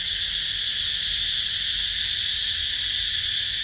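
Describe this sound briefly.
Dense, unbroken chorus of tropical insects.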